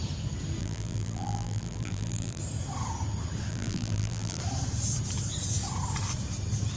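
Short animal calls, one about every second and a half, over a steady low hum, with fainter high-pitched chirps near the middle.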